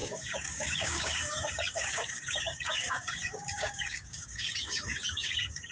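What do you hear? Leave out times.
Small birds chirping with bursts of wing flapping as finches are shaken out of a cloth bag into a wire cage.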